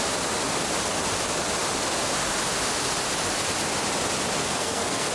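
Steady, loud rush of a powerful waterfall's falling water, even and unbroken.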